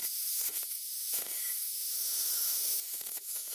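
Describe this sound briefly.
Angle grinder dressing steel welds: a steady high hiss of the disc on the metal.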